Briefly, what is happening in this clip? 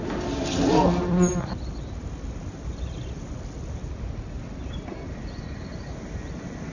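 A flying insect buzzing close by.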